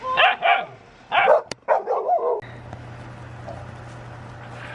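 Dog barking and yipping, sharp barks in quick pairs, cut off abruptly about two and a half seconds in. A steady low hum follows.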